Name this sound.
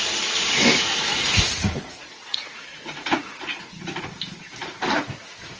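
faucet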